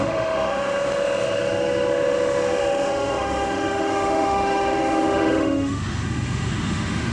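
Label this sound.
train horn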